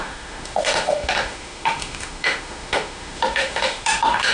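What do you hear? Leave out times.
A spoon scraping and knocking against a plastic blender jar and a metal frying pan as blended tomato is emptied into the oil: a string of short, sharp clicks and taps.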